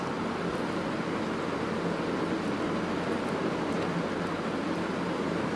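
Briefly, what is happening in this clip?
Steady background noise: an even hiss with a faint low hum underneath, unchanging throughout, with only a couple of faint clicks.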